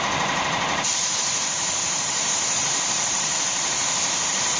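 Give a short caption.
Air spray gun hissing steadily as it lays finish on a mahogany cabinet, with a motor running underneath.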